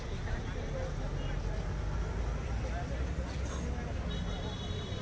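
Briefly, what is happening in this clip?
Busy road traffic with vehicle horns honking.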